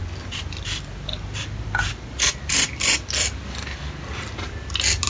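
Hand spray bottle squirted repeatedly onto a wet watercolour painting: a series of short hissing squirts, with a quick run of four about halfway through and a few more near the end.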